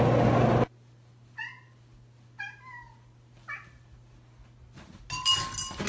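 A domestic cat meowing three times, short calls each falling in pitch, about a second apart. They follow a loud steady rushing noise that cuts off abruptly, and are followed near the end by a burst of louder mixed noise.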